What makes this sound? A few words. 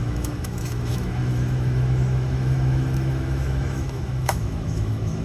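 engine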